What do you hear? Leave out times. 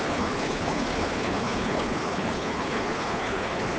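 Wind and rain of a tornadic thunderstorm, a steady rushing noise that slowly grows louder.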